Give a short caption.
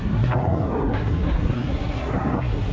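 Wind buffeting a helmet-mounted camera's microphone during a fast mountain-bike descent, with the tyres rumbling over a dirt trail and frequent short bumps and rattles from the bike.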